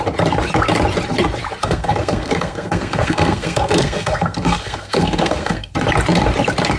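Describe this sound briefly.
Metal teaspoon stirring salt into water in a plastic tub, scraping and clicking quickly against the bottom and sides as the salt dissolves into a strong brine.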